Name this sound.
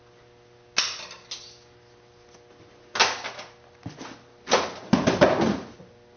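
knocking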